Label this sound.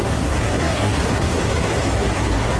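ambient noise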